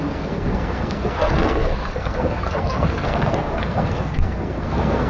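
Shallow seawater sloshing and lapping around someone wading, with faint crackles and one sharp click about four seconds in.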